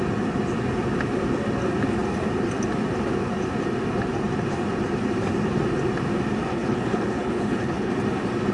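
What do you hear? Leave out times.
Steady car engine and road noise, heard from inside the cabin while driving.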